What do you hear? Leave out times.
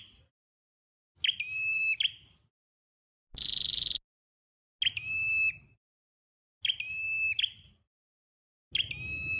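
Ashy tailorbird singing.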